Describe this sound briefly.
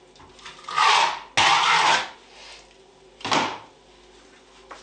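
Hand work with lime plaster. First come quick clicks and knocks of powder being scooped and mixed in a plastic tray.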